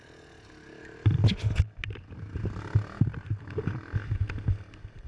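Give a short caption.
Enduro motorcycle on a gravel track.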